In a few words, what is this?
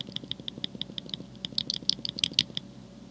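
mouse scroll wheel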